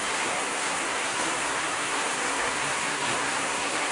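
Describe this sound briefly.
Steady rushing noise of water and wind, even and unchanging throughout.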